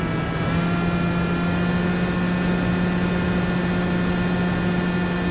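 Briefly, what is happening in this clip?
Motor and propeller of an FPV fixed-wing RC plane heard from its onboard camera: a steady buzzing whine over air rush.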